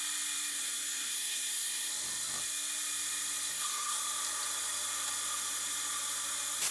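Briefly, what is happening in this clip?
CNC milling machine's spindle running steadily as an end mill cuts a circular pocket into an aluminium-alloy (Anticorodal) plate.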